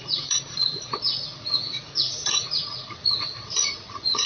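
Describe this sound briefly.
Metal spoon clinking and scraping against a ceramic plate while eating rice, with several sharp clinks.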